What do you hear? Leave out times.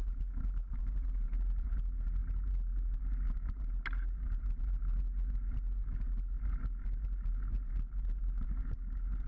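Wind buffeting the camera microphone of a moving bicycle, with knobbly-tyre rumble on the rough, muddy track and many small clicks and rattles from the bike.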